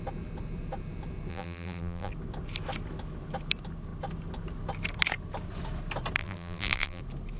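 A car's hazard-light flasher relay ticking steadily, about two ticks a second, over the low hum of the engine idling. From about one and a half seconds in there are a few sharper, irregular clicks and knocks.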